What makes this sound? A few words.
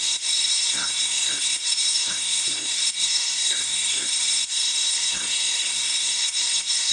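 jointer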